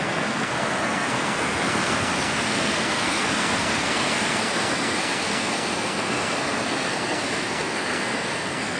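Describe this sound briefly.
Muddy floodwater rushing and churning through the broken concrete slabs of a wrecked river bridge.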